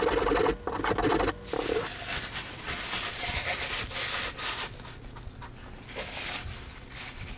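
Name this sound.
hacksaw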